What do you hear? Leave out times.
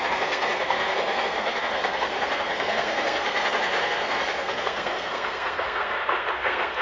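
NGG16 narrow-gauge Garratt steam locomotive working hard under load, its exhaust beating in a fast, even rhythm with the sound of the train rolling.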